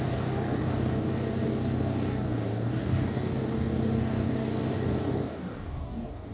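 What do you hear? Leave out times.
A fire truck's engine and pump run steadily at high revs, driving a water-cannon spray.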